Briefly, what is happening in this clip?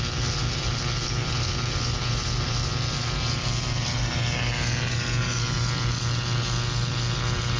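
Submerged arc welding tractor running through a weld pass under flux: a steady electrical hum and motor whir with a continuous hiss from the arc buried under the flux.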